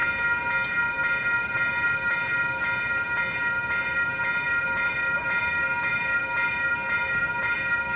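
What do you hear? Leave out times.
Railroad grade-crossing warning bell ringing continuously, its rapid, evenly repeated strikes blending into a steady ring.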